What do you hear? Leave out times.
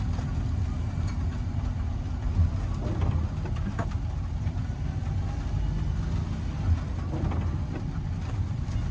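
Kei truck driving on a wet road, heard from inside the cab: a steady low engine and road rumble with tyre hiss. A few sharp knocks come through the body.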